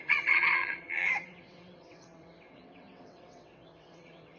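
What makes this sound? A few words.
junglefowl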